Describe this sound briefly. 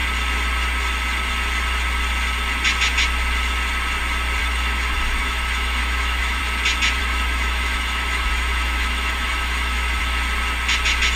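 Soundtraxx Tsunami2 sound decoder in an HO-scale diesel locomotive playing an idling diesel prime mover while the train line is charged with air.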